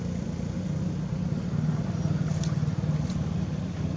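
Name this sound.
vehicle engine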